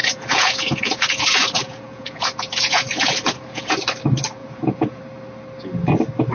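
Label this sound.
card pack wrapper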